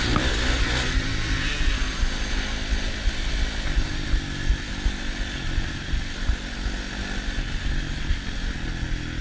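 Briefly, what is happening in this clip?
Apollo 150 pit bike's single-cylinder engine running hard on board while riding.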